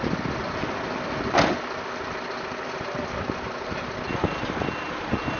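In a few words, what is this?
reversing alarm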